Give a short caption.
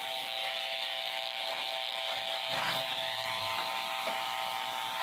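Lionel O-gauge model train running: a steady electric buzz of the motors and rolling cars.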